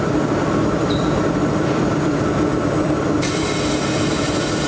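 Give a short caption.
1 kW automatic fiber laser welding machine.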